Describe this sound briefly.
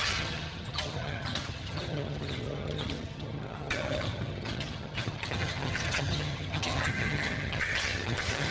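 Indistinct voices and scattered thuds and knocks, echoing in a large sports hall.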